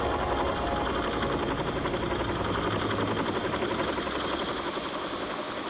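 UH-1 Huey helicopter running up close, a rapid, even beating of the rotor blades over a steady high turbine whine. It eases slightly near the end, then cuts off.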